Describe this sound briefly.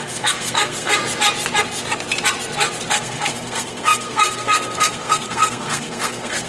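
Steel top sub being spun by hand onto the greased threads of a JDC slickline pulling tool.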